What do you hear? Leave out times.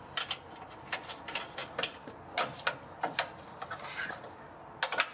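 Irregular metallic clicks and clinks of nuts, bolts, a mounting plate and a wrench being handled while a front control arm is fitted.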